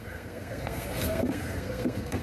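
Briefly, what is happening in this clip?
Large knife chopping through a diamond trevally onto a thick wooden board: about eight sharp strikes at uneven intervals, with steady street noise behind.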